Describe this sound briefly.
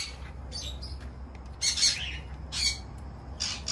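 Parrots squawking.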